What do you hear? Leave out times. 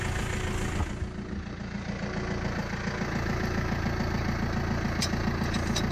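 Case IH Farmall 75 C tractor's diesel engine idling steadily.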